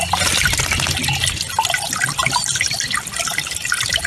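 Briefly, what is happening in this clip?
Small backyard waterfall trickling and dripping into a pond.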